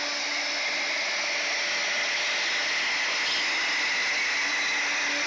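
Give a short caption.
Wood router mounted as the spindle of a home-built CNC router, running steadily with a constant high whine as a small ball-nose bit carves wood on a finishing pass.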